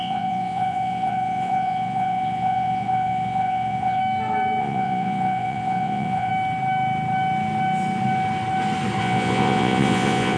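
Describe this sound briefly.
Railway level-crossing alarm sounding a steady, evenly pulsing tone as a train passes with a low rumble.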